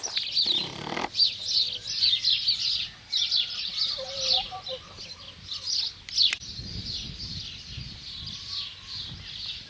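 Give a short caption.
Small birds chirping and singing continuously, many short overlapping chirps making a dense, high chorus.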